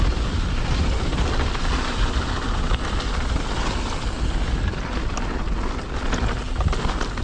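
Mountain bike descending a trail at speed: a steady rush of wind and rolling tyre noise with a heavy low rumble, and a few sharp clicks and rattles from the bike and stones.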